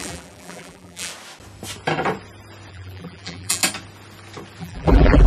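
Light metallic clicks and knocks of an aluminium motorcycle luggage rack being handled and fitted to a motorbike's tail. About four and a half seconds in, a loud, low rumbling noise starts suddenly and becomes the loudest sound.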